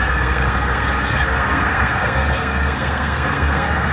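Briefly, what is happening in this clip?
Steady low rumble and hiss of distant traffic.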